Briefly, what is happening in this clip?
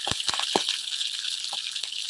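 Seasoning of curry leaves and cut aromatics sizzling in hot oil in a small pan.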